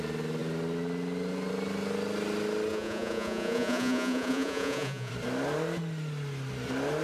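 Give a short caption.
Mercedes SLK200 CGI's turbocharged four-cylinder running through a HE'ART aftermarket exhaust with quad tips.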